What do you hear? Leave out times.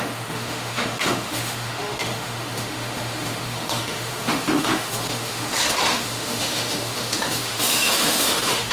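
Kitchen cooking sounds: metal utensils clinking and scraping against pans, with meat sizzling in a hot pan.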